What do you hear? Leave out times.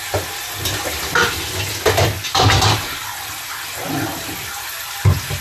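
Water running from a kitchen tap into a sink as hands are washed, with several sharp knocks and clatters.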